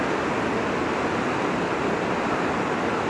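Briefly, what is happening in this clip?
Steady rushing of river water.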